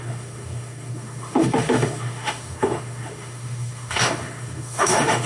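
A few light knocks and clatters of plastic paint cups being handled and set down on a table: a quick cluster about one and a half seconds in, another knock later, and a brief scrape near the end.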